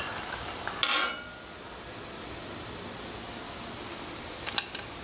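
Steel slotted ladle clinking against a steel kadai and a plate as fried sago fritters are lifted out, over a steady hiss. There are three clinks; the loudest, about a second in, rings briefly.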